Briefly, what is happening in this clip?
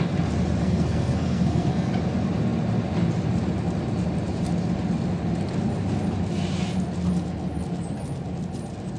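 PAZ-32054 bus engine and drivetrain under way, heard from inside the passenger cabin.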